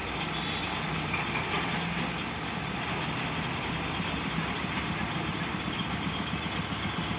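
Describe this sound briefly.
Heavy diesel engine of a motor grader running steadily on a construction site.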